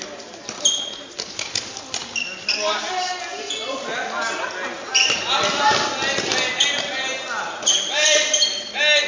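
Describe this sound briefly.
Korfball play in a large sports hall: players' voices calling in the echoing hall, with the ball bouncing on the floor and short high squeaks scattered throughout.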